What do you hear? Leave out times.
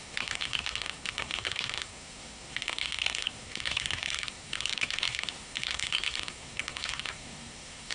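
Typing on a custom Lin Triple A tenkeyless keyboard with lubed and filmed Cherry MX Black linear switches in an aluminium plate with foam, capped with GMK Shoko ABS keycaps.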